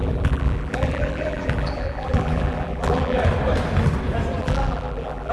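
Volleyball being struck by players' hands and forearms in a passing drill, sharp hits about once a second, with indistinct voices in the background.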